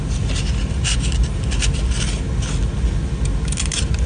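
Hockey trading cards being flipped through by hand: faint slides and scrapes of card stock against the stack, then a quick cluster of sharp clicks near the end.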